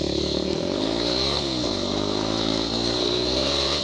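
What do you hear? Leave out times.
Yamaha WR250 dirt bike's four-stroke single-cylinder engine being ridden hard off-road.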